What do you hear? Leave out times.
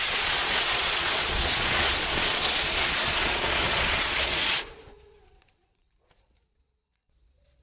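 Ground spinner firework (chakri) spinning on the ground, a loud steady rushing hiss of burning composition with a high, whistle-like edge.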